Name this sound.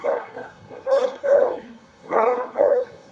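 dog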